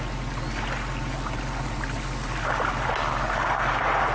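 Water splashing and sloshing as killer whales swim at the surface, louder and choppier from about two and a half seconds in, over a steady low hum.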